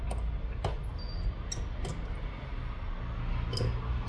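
Precision screwdriver and small screws being taken out of a phone's internal bracket and set down: a few sharp, light clicks over a steady low hum.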